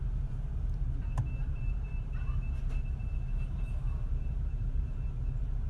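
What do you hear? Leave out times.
Car engine idling, a steady low rumble heard from inside the cabin.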